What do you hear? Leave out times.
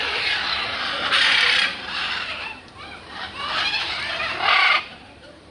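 Macaw parrot squawking: a series of loud, short calls.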